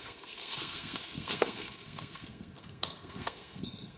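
Cardboard pizza boxes being handled and opened: rustling, with a few light knocks, the sharpest about one and a half seconds in.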